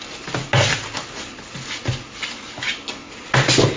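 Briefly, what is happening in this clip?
Cats scratching and scrabbling at a cardboard box: irregular bursts of scraping and rustling with quiet gaps between.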